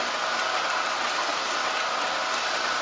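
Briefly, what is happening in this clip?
Slider bed belt conveyor running faintly and steadily.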